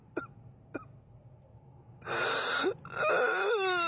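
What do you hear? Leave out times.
A man crying.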